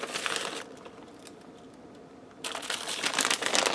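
Plastic bag of shredded cheese crinkling as it is handled and shaken out, in two spells: for about the first second, then again from about two and a half seconds in.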